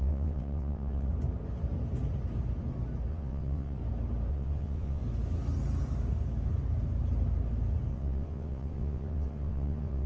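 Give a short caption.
Scania K360 coach under way, heard from the driver's seat: a steady low rumble of its 13-litre six-cylinder turbo diesel mixed with road noise.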